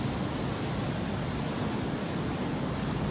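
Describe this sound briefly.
Water pouring over a low dam spillway and crashing onto rocks: a loud, steady rush of white water.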